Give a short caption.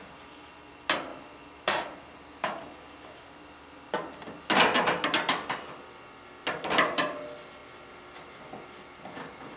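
Sharp knocks and rattles on a gas grill's metal: three single knocks.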